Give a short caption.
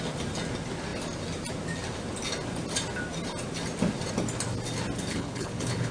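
A spoon stirring coffee in a ceramic mug, clinking lightly against the sides in quick, uneven clicks.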